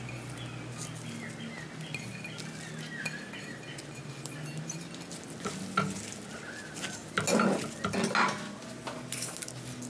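Kitchen handling sounds as herbs and chillies go into a glass mixing bowl: a light click about five and a half seconds in, then a short cluster of knocks and clinks of dishware around seven and a half seconds in, the last the loudest, over a faint low hum.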